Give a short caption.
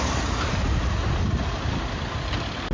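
A car drives past close by.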